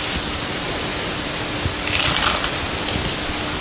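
Keys jangling and metal clicking as a frosted-glass office door is unlocked and opened: a short rattle at the start and a louder cluster of clinks about two seconds in.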